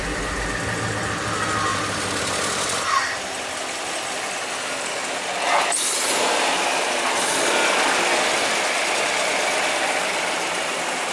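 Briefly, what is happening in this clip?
A twin-turbo Camaro's engine running and revving.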